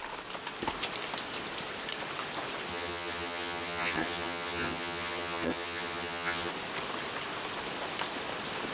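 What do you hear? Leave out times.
Batoning: a wooden baton strikes the spine of a Jeo-Tec 29 fixed-blade knife to drive the blade down through an upright log.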